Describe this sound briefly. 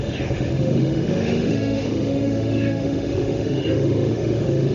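A steady low motor-like hum, with a few short high chirps that fall in pitch scattered through it.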